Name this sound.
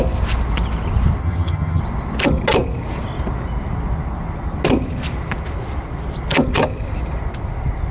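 rifle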